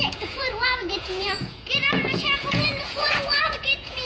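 A young child's high voice chattering and vocalizing in play, without clear words, with a few short knocks.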